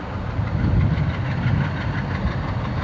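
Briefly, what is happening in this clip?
Diesel freight locomotive engines working under load as the train pulls slowly ahead.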